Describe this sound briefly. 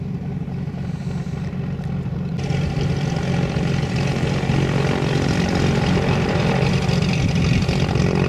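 Single-engine light aircraft's piston engine and propeller running as the plane taxis, a steady drone that grows louder as it comes closer.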